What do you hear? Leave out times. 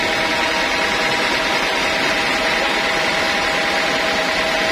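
Band sawmill running steadily without cutting, a constant machine hum with a few steady whining tones that does not change.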